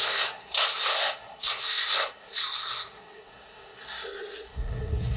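Turning tool cutting into a spinning, dry aspen goblet blank on a lathe: four short hissing cuts about a second apart, then lighter, fainter cuts, with a low rumble near the end.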